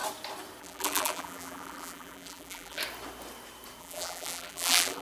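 A handful of short rustles and taps from art materials being handled on a work table, the loudest about four and a half seconds in.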